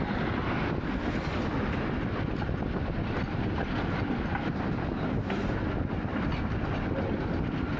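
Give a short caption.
Konstal 102Na articulated tram running along the track, heard from aboard: a steady loud rumble of wheels and running gear with frequent rattles and clicks.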